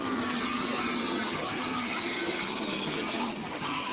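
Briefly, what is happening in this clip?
An electric power tool's motor runs steadily, its pitch wavering slightly.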